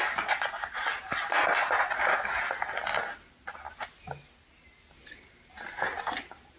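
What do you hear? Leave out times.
Phone-box packaging and accessories being handled.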